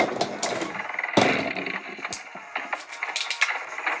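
Beyblade spinning tops clashing and scraping against each other and the plastic stadium: a dense run of irregular clacks and knocks, loudest at the start and again about one and a half seconds in.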